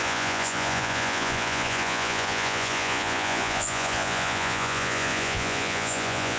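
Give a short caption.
Steady rushing of a fast-flowing stream, with a few faint clicks.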